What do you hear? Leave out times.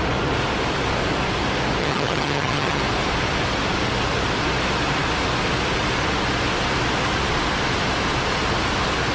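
Toyota 1FZ-FE straight-six, freshly rebuilt top end, running at a steady fast idle just after a cold start.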